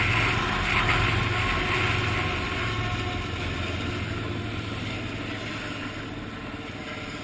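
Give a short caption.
Off-road motorcycle running.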